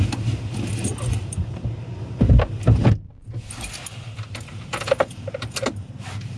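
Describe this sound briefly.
Inside the cab of a 1994 Isuzu Elf truck: a steady low engine drone, with keys jangling and repeated rattles and knocks from the cab.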